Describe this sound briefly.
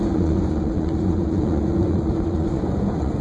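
Vehicle engine and tyre noise heard from inside the cab while driving a sandy dirt trail.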